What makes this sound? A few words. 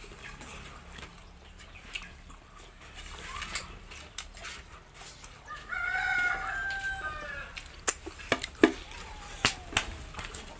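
rooster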